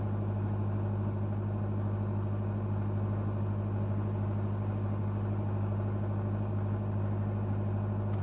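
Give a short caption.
JCB 214E backhoe's Perkins 1000-series diesel engine running steadily.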